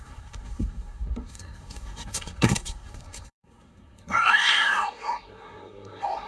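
Domestic cat's long, drawn-out yowl starting about four seconds in, loud at first, then held as a steady wailing tone that bends down in pitch near the end. Before it, scattered knocks and rustles.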